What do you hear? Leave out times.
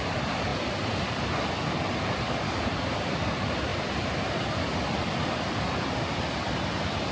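Steady, even rush of falling water from Kegon Falls, a tall plunge waterfall.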